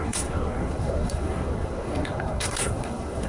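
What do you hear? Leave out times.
Mechanical clicks from an Olympus XA-2 compact camera being handled.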